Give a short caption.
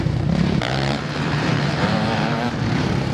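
Motocross bike engines revving on the track, the pitch climbing as they accelerate and dropping back several times as the riders shift and ease off for the turns.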